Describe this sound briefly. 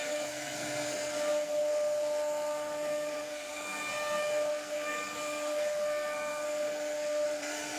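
CNC router spindle running with a steady whine while its bit carves a relief pattern into a wooden board, the cutting noise wavering as the bit moves through the wood.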